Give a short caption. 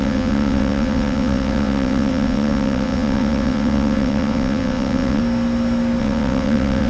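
2013 Trane XB13 4-ton heat pump outdoor unit running steadily: a constant compressor hum with a strong, even tone over a low rumble.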